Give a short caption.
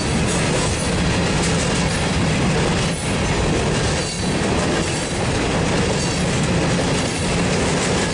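Freight train of covered hopper cars rolling past at close range: a steady rumble of steel wheels on rail, with a regular clack as each wheel set passes.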